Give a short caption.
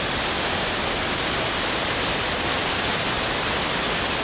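Steady rushing of a river in flood, its white water pouring through rapids.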